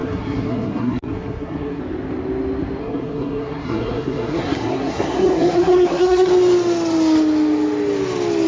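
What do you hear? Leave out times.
Formula 1 cars' 1.6-litre turbocharged V6 hybrid engines running along the track.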